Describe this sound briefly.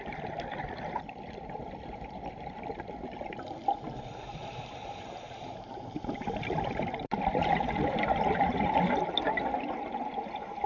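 Muffled underwater sound recorded by a diver's camera: steady bubbling, gurgling water noise.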